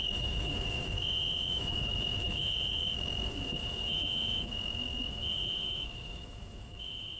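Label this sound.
crickets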